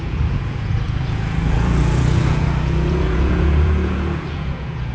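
Motor scooter riding past, its engine rumble swelling as it comes close and dropping away again after about four seconds.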